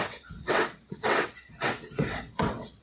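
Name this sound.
brush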